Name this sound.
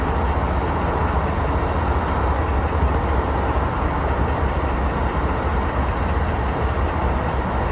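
rumble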